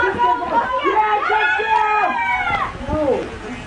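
Teenagers' voices talking and calling out excitedly over one another, with one long drawn-out call in the middle.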